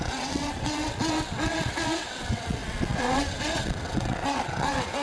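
Nitro engine of a 1/8-scale radio-controlled short-course truck running at high revs, its pitch rising and falling with the throttle.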